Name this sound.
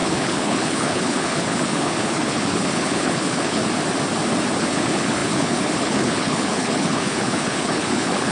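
room tone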